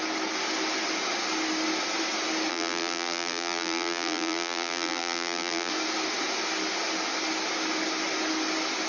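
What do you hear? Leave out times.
Countertop blender running steadily, blending nopal cactus paddles, mint and parsley with orange juice and water into a green juice.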